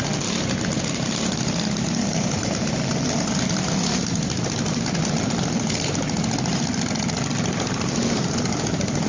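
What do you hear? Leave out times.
Several small mini-bike engines running steadily at low riding speed, a continuous low buzz with no gaps.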